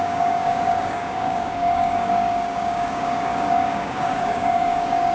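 Railway level-crossing warning bell ringing with a steady, high, insistent tone, signalling that a train is approaching as the barriers come down. Cars pass close by underneath it.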